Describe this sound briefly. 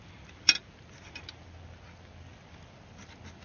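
A few sharp metal clicks and clinks from a 330 body-grip beaver trap being set by hand.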